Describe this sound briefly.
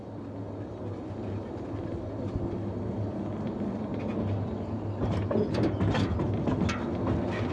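Narrow-gauge mine locomotive running along the track, with a steady low hum and irregular clicks and knocks as the wheels pass over rail joints and points.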